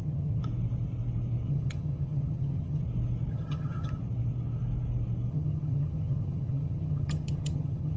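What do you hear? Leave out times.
Steady low electrical hum with a few faint, light clicks from wooden craft sticks being handled against a plastic eye and resin cup.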